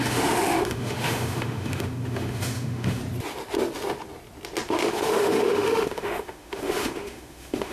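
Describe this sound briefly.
Hand saddle-stitching leather: needles pushed through the stitching holes and thread drawn tight through the leather in a run of short scraping, rasping pulls.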